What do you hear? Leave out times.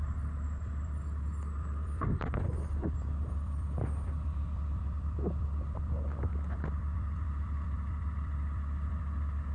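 Car engine idling: a steady low hum.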